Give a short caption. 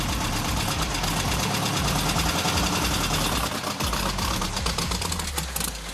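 1972 Volkswagen Super Beetle's air-cooled flat-four engine running steadily with a fast, even pulse.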